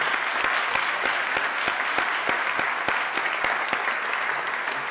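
Audience applauding in a large room, with one nearby pair of hands clapping sharply and evenly at about three claps a second that stands out over the crowd and stops about two thirds of the way through.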